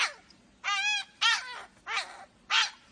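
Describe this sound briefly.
A young puppy whining in a long wavering whine.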